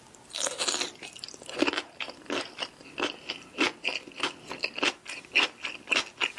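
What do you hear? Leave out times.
Close-miked eating sounds.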